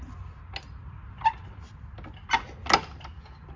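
Cast-iron four-speed manual transmission case being pushed and jiggled by hand against the bell housing, giving a few short sharp metal clunks and clicks, the two loudest close together near the end. The input shaft does not slide home: the transmission sits a little too high to line up with the clutch.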